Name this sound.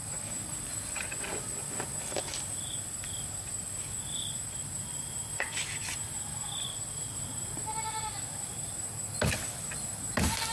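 knocks and bleats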